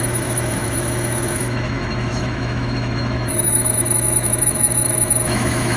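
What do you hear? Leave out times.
A 10-inch Logan metal lathe running and turning a 2-inch aluminium bar: a steady motor and drive hum with a high, thin whine as the tool takes passes.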